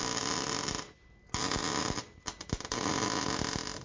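MIG welding on a steel truck frame rail: the arc hisses and crackles in three runs, broken by short pauses as the welder stops and restarts, while a gap in the frame is welded shut.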